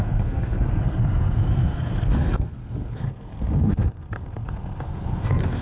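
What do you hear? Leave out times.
Losi DBXL-E electric RC buggy driving hard, its brushless motor whining up in pitch as it accelerates, over tyre and drivetrain noise.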